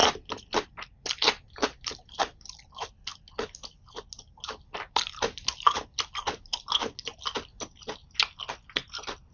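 A person chewing a mouthful of anchovy right at the microphone, with a quick, steady run of wet, crisp crunches.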